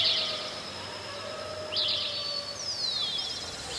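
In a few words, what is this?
bird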